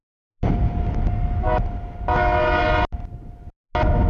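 Diesel freight locomotive's air horn sounding at a grade crossing, a short toot then a louder blast of under a second, over the low rumble of the train. The sound cuts in and out with brief gaps.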